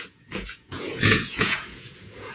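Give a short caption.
Handling noises of a person settling at a desk and moving objects.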